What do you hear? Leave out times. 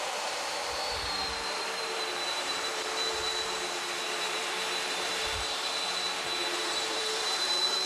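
Bissell CleanView Swivel Pet upright vacuum running steadily while vacuuming, a constant rushing noise with a high whine that wavers slightly in pitch. Occasional low thumps come through as it is moved.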